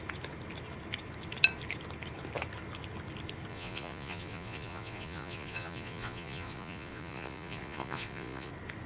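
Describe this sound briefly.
A cat eating pieces of raw salmon off a ceramic plate.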